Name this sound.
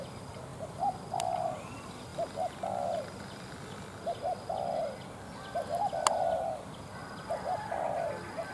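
dove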